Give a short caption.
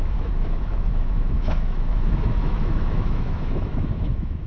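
Wind buffeting the microphone over the steady running of a small aluminium boat's outboard motor as the boat moves along.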